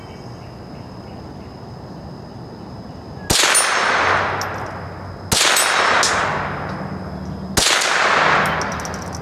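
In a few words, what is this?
rifle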